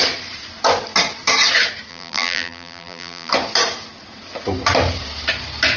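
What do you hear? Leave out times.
Metal spatula scraping and clanking against a steel wok in irregular strokes as minced pork is stir-fried, over a faint steady sizzle.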